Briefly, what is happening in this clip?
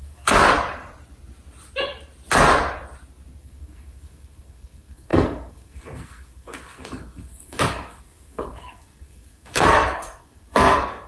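A high-heeled shoe knocking and clacking against a polished marble floor as a monkey drops and bangs it about: about seven sharp knocks at irregular intervals, each with a short echo in the hard-floored room.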